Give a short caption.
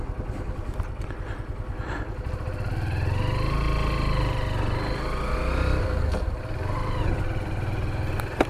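Honda motorcycle engine running at low revs.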